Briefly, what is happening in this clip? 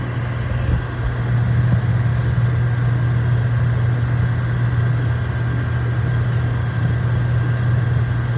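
Microwave oven running, heard up close against its door: a steady low hum with a fan's whir and a thin, steady high whine above it.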